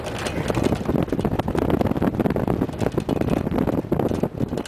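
Off-road vehicle driving over a rough dirt trail: the engine running under a dense clatter of knocks and rattles from the jolting body, with wind buffeting the microphone.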